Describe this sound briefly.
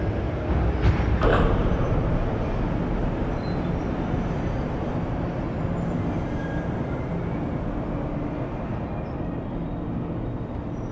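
Rhaetian Railway Ge 6/6 II electric locomotive at the depot turntable.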